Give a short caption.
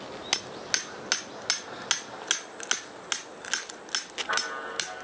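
Steel tent peg being hammered into gravel.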